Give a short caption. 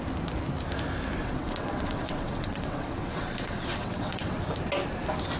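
A raw brisket being lifted off a wooden cutting board and laid on the grate of a charcoal kettle grill: soft scattered clicks and crackles over a low steady hiss.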